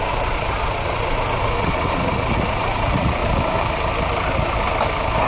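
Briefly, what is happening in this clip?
Toyota off-road 4x4's engine running steadily at low revs as it crawls up a steep dirt bank.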